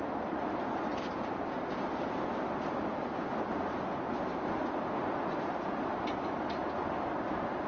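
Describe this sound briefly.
Steady roar of an airliner cabin in flight, holding even throughout, with a few faint clicks.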